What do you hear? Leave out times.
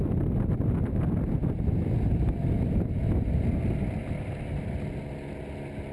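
Loud wind rush on the wing-mounted microphone mixed with the ultralight trike's engine in flight.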